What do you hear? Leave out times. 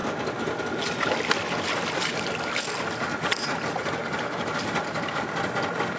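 A hooked toman (giant snakehead) splashing at the water's surface several times as it is fought to the side of a small boat, over a steady mechanical running sound.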